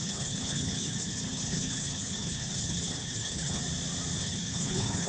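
Steady, high-pitched drone of an insect chorus, with a short call near the end.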